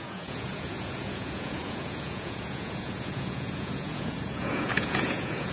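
Insects trilling: a steady, unbroken high-pitched chorus.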